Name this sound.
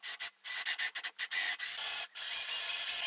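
orbital sander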